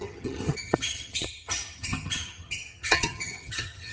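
Metal spoon scraping and clinking against aluminium cooking pots: a quick, irregular run of short scrapes, with two sharp knocks about a second in.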